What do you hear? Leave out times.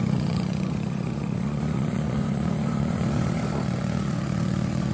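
A vehicle engine running steadily.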